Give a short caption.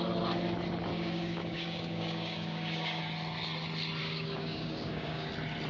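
Single-engine propeller aircraft flying overhead.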